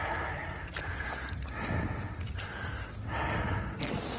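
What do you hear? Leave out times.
A person breathing hard and gasping, out of breath after a swim, over rustling and a steady low rumble.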